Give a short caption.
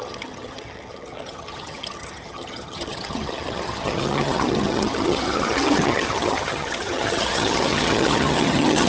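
Seawater lapping and washing, with wind.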